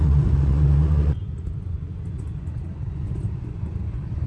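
Low wind rumble and road noise from riding a motorbike through city traffic. The rumble drops abruptly about one and a half seconds in, leaving a quieter, steady hum of traffic.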